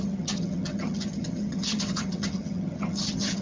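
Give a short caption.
Small scissors snipping away excess covering material along the edge of a balsa model-aircraft fin, with the loose covering crinkling: a run of short, irregular snips and rustles over a steady low hum.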